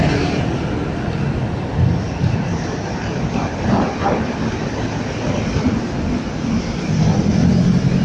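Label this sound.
train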